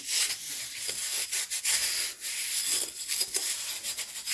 Sound effects > Human sounds and actions
HMNSkin-Samsung Galaxy Smartphone Scrubbing, Skin, Brush Nicholas Judy TDC
Scrubbing skin with a brush.